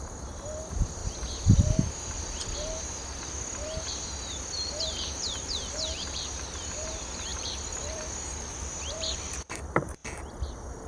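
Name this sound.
insects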